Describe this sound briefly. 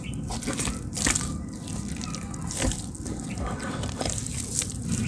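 Hands squeezing and kneading wet red clay mud in a bucket: irregular wet squelches and squishes.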